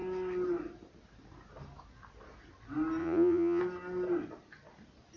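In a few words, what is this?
cattle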